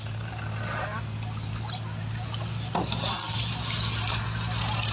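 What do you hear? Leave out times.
Square lift net being hauled up out of still water, with water running and trickling off the mesh.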